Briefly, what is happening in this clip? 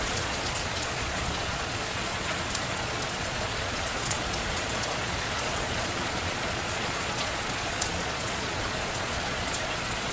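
Steady rain falling, with scattered sharp ticks of single drops.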